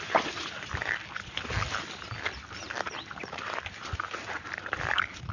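Tall dry grass rustling and crackling against the body and camera, with irregular footsteps.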